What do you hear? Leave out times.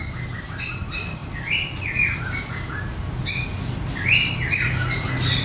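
Marker squeaking on a whiteboard while writing: a string of short, high squeaks, many sliding down in pitch, coming irregularly stroke by stroke over a steady low hum.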